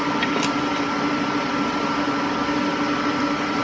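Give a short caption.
Opened hard disk drive running with a steady electrical hum and buzz, with a few faint clicks.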